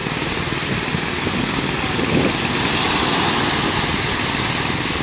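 Surf washing onto a sandy beach with wind rushing over the microphone, a steady noise that swells a little about three seconds in.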